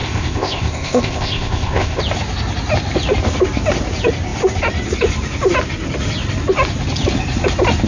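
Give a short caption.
Puppies suckling at their mother, with many small wet smacking clicks.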